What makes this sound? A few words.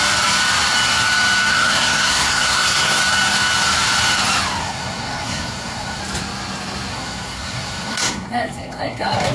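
fan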